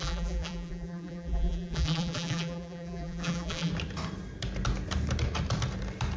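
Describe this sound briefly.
Computer keyboard being typed on.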